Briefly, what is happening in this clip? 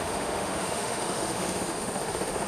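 Turbine helicopter running, a steady rush of rotor and engine noise with a thin high turbine whine that creeps slightly upward in pitch.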